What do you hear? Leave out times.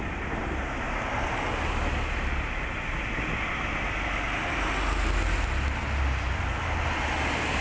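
Fireworks going off.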